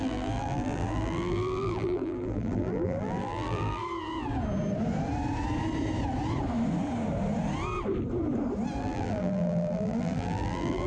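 FPV racing quadcopter's four Brotherhobby R4 2450kv brushless motors driving HQ 5x4.3x3 three-blade props, heard from the camera on the quad itself: a loud whine whose pitch swoops up and down with the throttle, with sharp rises about three and a half and seven and a half seconds in.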